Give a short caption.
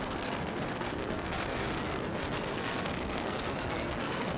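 Strong wind buffeting the microphone on a sailing yacht under way in choppy water: a loud, steady rushing.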